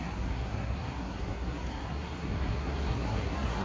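Steady rumble of street traffic, with no distinct events.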